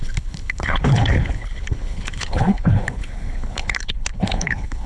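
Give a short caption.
Water gurgling and sloshing heard underwater, in irregular surges, as a spearfisher swims and dives.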